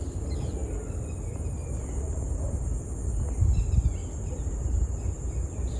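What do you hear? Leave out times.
Steady, high-pitched insect chorus trilling without a break, with a few short bird chirps scattered through and a low rumble underneath.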